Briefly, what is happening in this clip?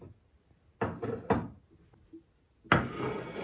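Ceramic plates and bowls being set down on a table one after another: about five separate clunks with short clattering after each, the last two the loudest.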